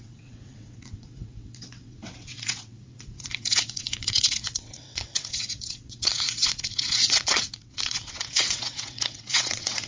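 Trading-card pack wrapper crinkling and tearing as the pack is opened, in short crackly bursts from about three and a half seconds in, after a few soft clicks of cards being handled.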